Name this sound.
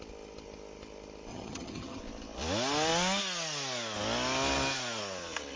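chainsaw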